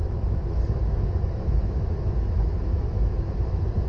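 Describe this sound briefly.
Steady low rumble with a hiss above it inside a Boeing 777 cockpit as the airliner taxis.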